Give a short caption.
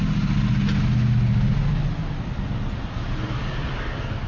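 A motor vehicle passing close by in street traffic.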